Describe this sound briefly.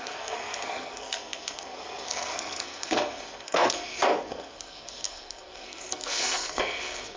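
Scattered plastic clicks, knocks and rustling from handling an X-Shot toy foam-dart shotgun, with the phone rubbing against clothing. A pair of sharper clicks comes close together late on.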